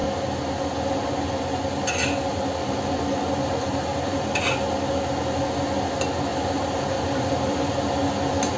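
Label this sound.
spatula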